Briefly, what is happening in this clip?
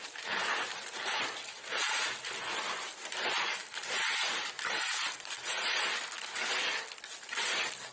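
Hands kneading a wet soil mix of akadama granules, peat and clay in a plastic bowl.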